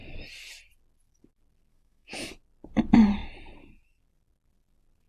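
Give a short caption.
A person's soft breaths and mouth noises.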